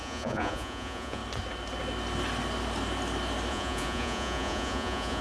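A brief sound about half a second in, then a steady mechanical hum with a thin high whine that grows slightly louder from about two seconds in, like a room air conditioner or fan running.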